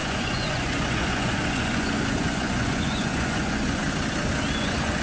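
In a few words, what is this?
machine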